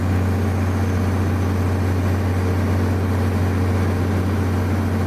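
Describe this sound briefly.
Allis-Chalmers 670 T 426-cubic-inch turbocharged diesel driving a 100 kW Onan generator, running steadily as it warms up after a cold start. The engine had been under water, and its oil still holds water.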